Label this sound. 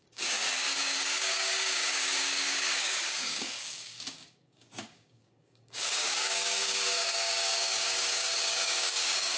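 jigsaw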